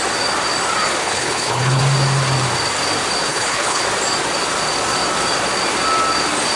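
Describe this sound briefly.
Insect chirping: a steady high trill of evenly spaced pulses, cricket-like. A few sharp clicks stand out.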